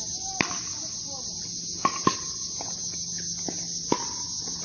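A steady, high-pitched chorus of insects in the trees, with five sharp pops of pickleball paddles striking the plastic ball during a rally.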